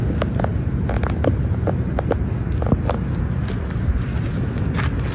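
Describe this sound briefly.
Footsteps crunching on a gravel and leaf-strewn forest trail.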